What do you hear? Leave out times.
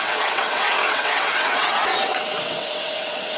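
Kitchen handling sounds: a soy-based sauce being poured and mixed in a frying pan.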